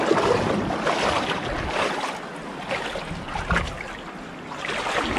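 Shoes sloshing and splashing in shallow seawater as they are washed off, an irregular splashing that comes and goes.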